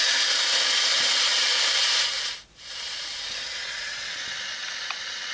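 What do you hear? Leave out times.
Broadband hiss from a noise generator, amplified by an OC13 germanium transistor stage and played through a loudspeaker.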